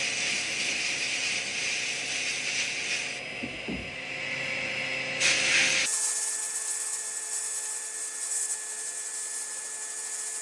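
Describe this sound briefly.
Abrasive blasting in a blast cabinet: a steady hiss of compressed air and grit from the blast gun against an old Record No.6 G clamp, changing abruptly a few times.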